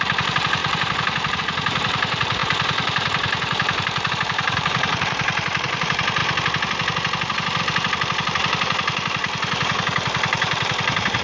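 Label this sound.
tractor engine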